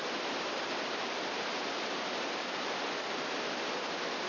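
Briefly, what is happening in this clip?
The Breitach river rushing through the narrow rock gorge.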